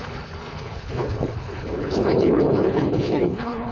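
Wind buffeting the microphone, swelling to its loudest about two seconds in, with a short pitched voice sound near the end.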